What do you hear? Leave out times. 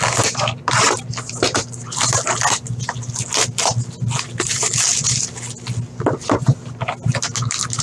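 Crinkling and tearing of plastic wrap and foil card packs as a sealed hobby box of hockey cards is opened by hand, in irregular bursts, with a faint steady hum underneath.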